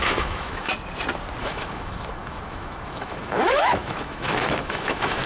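Zipper on a hot tent's storage bag being pulled open in one long rising rasp about three and a half seconds in, followed by shorter rasps. A sharp knock about half a second in.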